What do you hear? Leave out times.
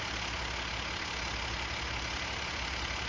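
Heavy diesel truck engines idling steadily.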